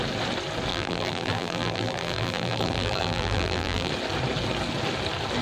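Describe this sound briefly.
Vegetable and shrimp stew boiling in a wok on a gas stove, a steady sizzle and bubble.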